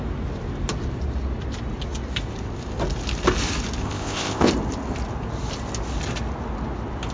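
Rubber window gasket being pressed and tucked into the rear-window opening of a 1974 Chevy C10 cab by gloved hands: scattered short rubbing and tapping noises, two of them clearer around the middle, over a steady low background rumble.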